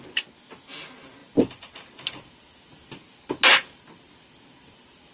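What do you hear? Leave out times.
A few light clicks and knocks.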